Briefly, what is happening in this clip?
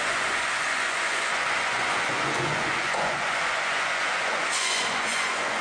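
Log-processing machine running as a log feeds through it: a loud, steady mechanical din.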